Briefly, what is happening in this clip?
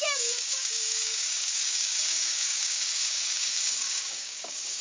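Bell pepper rings sizzling steadily on a hot flat iron griddle over coals, with a few sharp clicks of metal tongs against the griddle as the peppers are turned.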